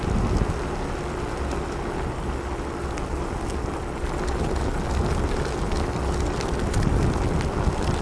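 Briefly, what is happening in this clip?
Riding noise from an e-scooter picked up by a camera mounted low by its front wheel: wind buffeting the microphone and the tyre rolling on a paved forest road, with a faint steady hum underneath and a few small clicks and rattles.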